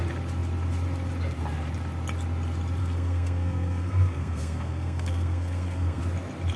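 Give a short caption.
Soft chewing and wet squishing of roti canai eaten by hand.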